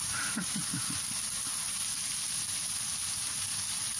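Freezing rain and ice pellets falling, a steady hiss of pellets pattering on the ground, with a few brief low sounds about half a second to a second in.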